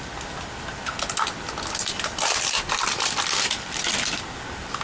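Small plastic toy cat carriers and their packaging being handled: a run of light plastic clicks and rustling, starting about a second in and dying away about a second before the end.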